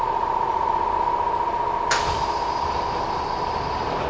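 Inside a Kintetsu 1000 series commuter train car, most likely at a station stop: a steady high-pitched hum with a low rumble beneath, and one sharp clack about two seconds in.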